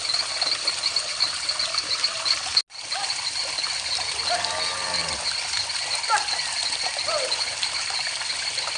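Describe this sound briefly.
Pond-side outdoor ambience: a steady, high-pitched pulsing chirr from insects or frogs.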